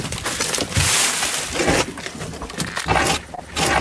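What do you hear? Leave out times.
Fishing net and rope being handled in a small inflatable boat: a series of irregular rustling swishes.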